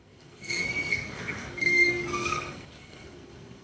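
A high whistle-like tone sounds twice, each time for under a second, the second slightly louder.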